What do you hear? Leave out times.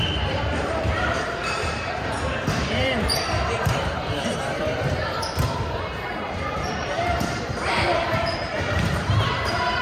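Indoor volleyball game in an echoing sports hall: overlapping voices of players and onlookers, with a few sharp knocks of the ball being struck.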